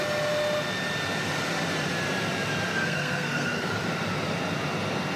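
CNC router spindle running and cutting a pattern into a wooden door panel: steady cutting noise with a high whine that slides a little lower in pitch around the middle.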